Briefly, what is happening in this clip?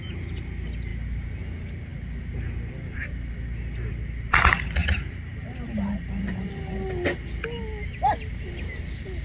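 Shotgun shots fired by the gunners in a retriever field trial as birds are thrown for the dog to mark.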